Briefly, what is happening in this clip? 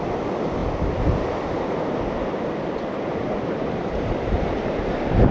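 Fast river current rushing over rocks, heard close to the water.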